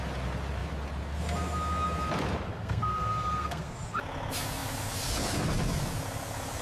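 Forklift engine running with two long backup-alarm beeps, then a click and the hiss of a heavy truck's air brakes releasing.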